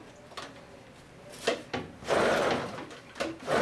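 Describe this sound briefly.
Old 15 hp OMC outboard motor being pull-started cold on the choke after long storage.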